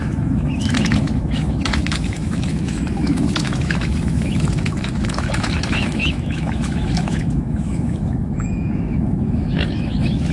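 Mute swan cygnets dabbling and feeding at the water's surface: many small splashes and bill clicks in the water, with a few short high chirps, over a steady low rumble.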